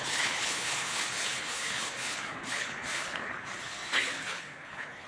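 A steel trowel scraping cement mortar across a concrete floor in quick, repeated strokes, as the mortar bed is spread for a floor tile. A sharp knock comes about four seconds in.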